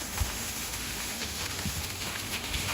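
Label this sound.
outdoor ambience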